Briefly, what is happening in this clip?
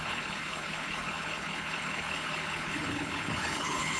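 Ford F-550 dump truck's hydraulic hoist pump whining as it raises the dump bed, over the truck's engine idling.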